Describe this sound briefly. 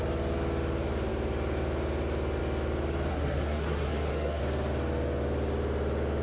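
Munitions lift truck's engine running steadily, a loud constant hum, with voices talking over it at times.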